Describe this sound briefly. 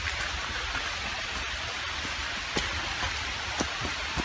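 Footsteps on a dirt and gravel forest trail, a few light crunches and ticks at uneven intervals, over a steady hiss.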